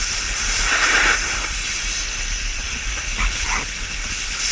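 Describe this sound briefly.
Steady hiss of a rider sliding downhill over packed snow, swelling into louder scrapes several times as the edges dig in on turns, with a low wind rumble on the microphone.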